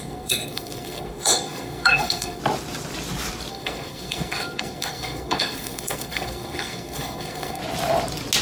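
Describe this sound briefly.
Metal fork scraping strands of roasted spaghetti squash out of the skin and clinking against a glass bowl: irregular sharp clinks.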